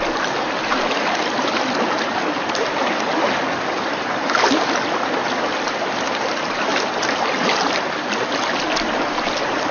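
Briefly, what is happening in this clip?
Water trickling steadily with a few faint clicks as a cardboard model ship slowly takes on water and sinks.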